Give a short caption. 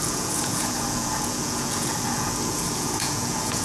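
Handheld camera being moved about.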